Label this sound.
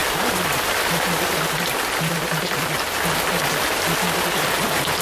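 rain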